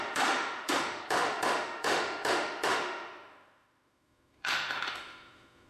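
Hammer striking the steel end of a car's front frame rail, a steady run of ringing metallic clangs about three a second, straightening the bent ears and bracket back into place. The blows stop after about three seconds, and a single knock follows near five seconds.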